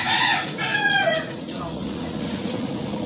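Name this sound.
rooster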